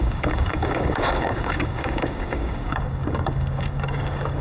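Light plastic clicks and knocks from handling a plastic pump sprayer in a plastic milk crate, with a quick run of clicks about a second in. A low steady hum comes in about three seconds in.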